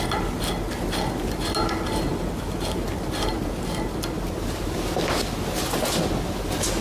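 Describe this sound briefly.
Small metallic clicks and scrapes of a steel pick working at the rusty worm screw of a Bahco alligator adjustable wrench held in a vise.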